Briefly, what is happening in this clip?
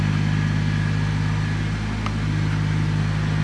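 A steady low mechanical hum of several held tones.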